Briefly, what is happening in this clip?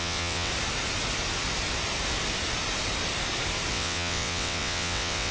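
Steady, even hiss with no distinct sounds standing out; no feeding or movement sounds from the animal are picked out.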